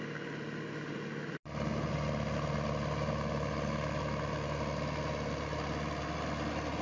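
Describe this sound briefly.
Ursus farm tractor diesel engine idling steadily.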